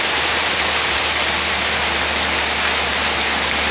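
Heavy rain falling steadily on tree leaves and bare ground: an even hiss with a few single drops standing out.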